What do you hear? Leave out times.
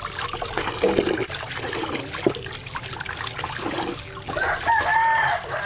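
Water running from a pipe into a large metal basin and splashing as hands rinse raw chicken feet.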